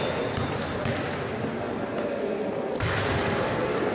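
A volleyball being hit and bouncing in a large gym: a handful of sharp slaps with echo, three in the first second and more about three seconds in.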